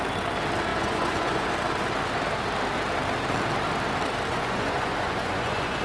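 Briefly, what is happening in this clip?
Steady room noise in a lecture hall: an even, unbroken hiss and rumble with no speech.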